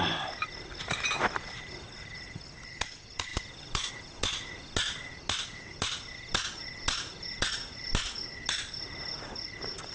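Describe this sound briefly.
Tent stakes being hammered into the ground.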